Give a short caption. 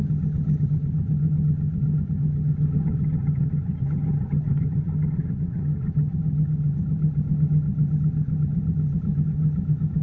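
Sailboat's engine running steadily as the boat motors slowly, a low even drone with a fast regular beat.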